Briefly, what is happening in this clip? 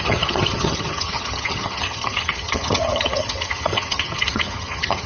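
Shallots, garlic cloves and dried red chillies frying in hot oil in a nonstick pan, a steady sizzle with many scattered pops and crackles, as a wooden spatula stirs them.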